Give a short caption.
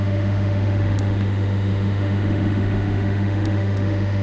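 Steady electrical-type hum with a hiss beneath it, kitchen background noise while fried rice is stirred in a steel kadhai, with a few faint light ticks of the ladle against the pan.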